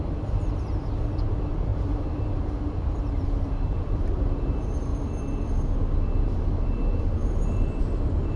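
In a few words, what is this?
garbage truck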